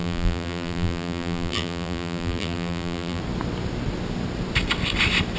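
A compound bow is shot about one and a half seconds in, a single sharp snap of the string's release. A few faint clicks follow, then a quick run of small clicks and rattles near the end, from handling of archery gear.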